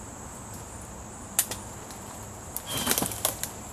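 Steady high-pitched drone of insects such as crickets over quiet outdoor background, broken by one sharp click about one and a half seconds in and a brief burst of crackling clicks around three seconds, the loudest moment.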